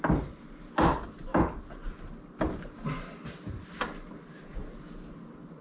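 Metal clunks and knocks from a hand-operated sheet-metal folding brake as a thin steel plate is clamped and folded. There are about five sharp knocks over the first four seconds, the loudest about a second in.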